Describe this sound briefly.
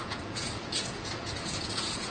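Battery-powered moving-wand cat toy running under its fabric cover: a continuous light rattling and scratching, a dense stream of small quick clicks.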